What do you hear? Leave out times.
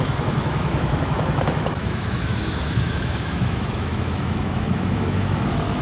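Street traffic: motor scooters and cars running and passing on a city road, a steady engine hum.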